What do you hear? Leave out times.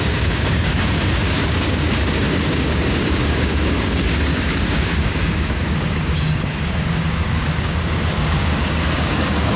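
Freight cars of a long Florida East Coast Railway train passing close by, steel wheels running on the rails with a steady rumble.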